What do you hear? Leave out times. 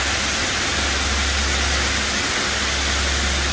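Brush gantry truck wash running on a tractor-trailer.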